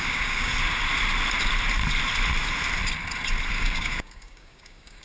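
Wind rushing over the camera microphone and tyres rumbling over a dirt trail as a downhill mountain bike descends at speed, with low thumps from bumps. The noise cuts off abruptly about three and a half seconds in, leaving a faint rustle with light ticks.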